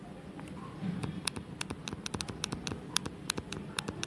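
Stylus tip tapping and scratching on a tablet's glass screen during handwriting: a faint, irregular patter of small clicks, several a second.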